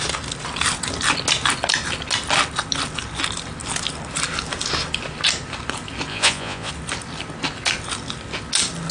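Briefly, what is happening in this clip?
Fried chicken being chewed close to the microphone: a mouthful crunched with many sharp, irregular crunches.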